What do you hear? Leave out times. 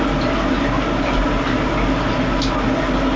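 Steady hum of a CNC vertical mill at rest, with coolant trickling and dripping in the enclosure and a few faint ticks.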